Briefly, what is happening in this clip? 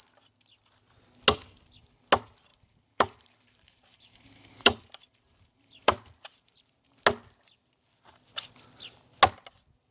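A heavy 12-inch, quarter-inch-thick 1095 carbon steel TOPS El Chete chopper biting into a log.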